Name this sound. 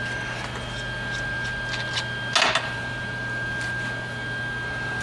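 hum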